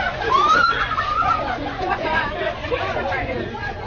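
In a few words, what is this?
crowd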